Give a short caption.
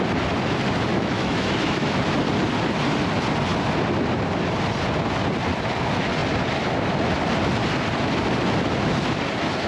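Steady wind rush over an unshielded GoPro media-mount microphone on a 2021 Yamaha XSR900 at highway speed, with the motorcycle's engine and road noise underneath.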